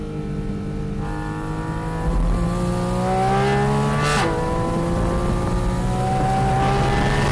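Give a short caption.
Porsche 718 Cayman GT4 RS's naturally aspirated flat-six, heard from inside the cabin on track.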